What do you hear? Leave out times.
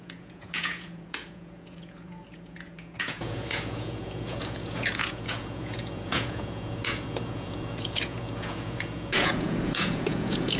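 Brown chicken eggs being cracked open by hand over a plastic tub, one after another.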